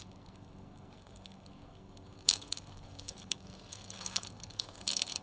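Costume jewelry being handled and rummaged through: scattered small clicks and rustles, with a sharp click about two and a half seconds in and a cluster of rustling near the end. A faint steady hum runs underneath.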